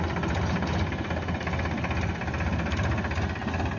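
Powertrac Euro 50 tractor's three-cylinder diesel engine running steadily while towing a thresher, with a few sharp rattles.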